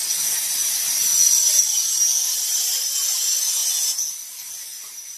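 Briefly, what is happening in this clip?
A cloth rubbing and squeaking on glazed ceramic wall tiles as they are wiped clean.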